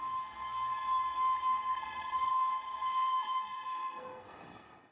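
Train horn sounding one long, steady, high note, then dying away about four seconds in.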